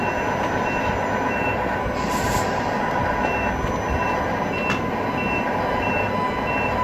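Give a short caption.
Radio-controlled Scania R470 truck reversing.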